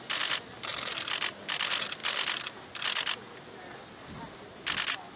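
Press photographers' cameras firing in rapid bursts of shutter clicks, one short burst after another for about three and a half seconds, then a lull and one more burst about four and a half seconds in.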